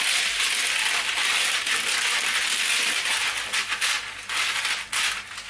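A sheet of baking paper crinkling and rustling as it is handled and smoothed over a round baking tray, with many sharp crackles, dying down near the end.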